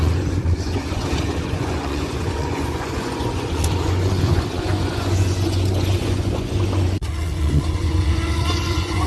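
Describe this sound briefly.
Atomic Barbwire radio-controlled speedboat with a 3S LiPo brushless motor running on the water.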